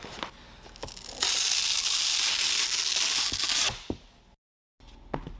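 A few sharp clicks and knocks of tools being handled, then a loud, steady rush of air, about two and a half seconds long, that cuts off suddenly.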